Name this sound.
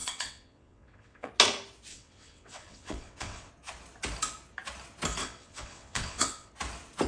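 mortar and pestle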